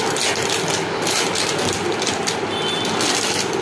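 Plastic ice cream wrapper crinkling and crackling in the hands as it is torn and peeled open, in a string of irregular sharp crackles.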